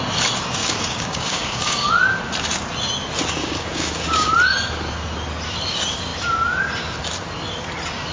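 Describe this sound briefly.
Birds calling outdoors.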